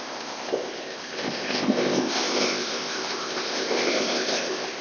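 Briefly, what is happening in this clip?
Sea waves surging and breaking against the rocks of a rocky shore.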